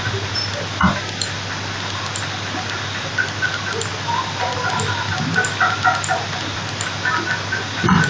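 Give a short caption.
Computer mouse clicks over quiet room tone with a faint steady hum.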